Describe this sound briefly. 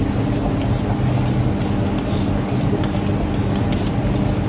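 A metal spoon scraping and tapping against a metal mesh strainer as steamed mung beans are pushed out into a pot of hot water: a run of small clicks and scrapes over a steady low hum.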